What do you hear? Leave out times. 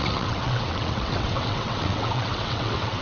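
Ocean waves washing steadily, a continuous rushing hiss of water.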